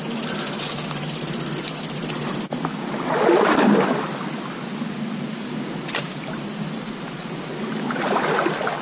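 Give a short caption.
Stream-side outdoor sound: a steady high insect trill over running water, broken by a few brief louder rustles or splashes.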